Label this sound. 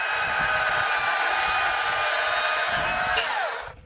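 chainsaw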